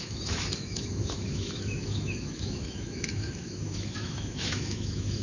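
Outdoor ambience: a steady low rumble with faint high insect tones and a few brief clicks.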